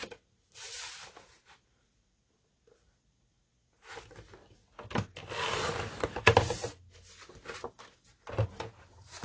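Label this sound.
paper trimmer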